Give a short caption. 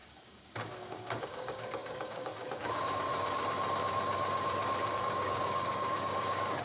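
Sewing machine stitching a straight seam, running in several spells that stop and start.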